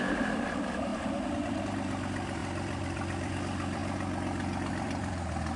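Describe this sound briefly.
Carbureted marine inboard engine on a test stand, idling steadily.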